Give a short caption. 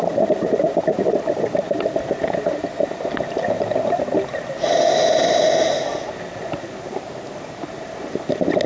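Scuba diver breathing through a regulator underwater.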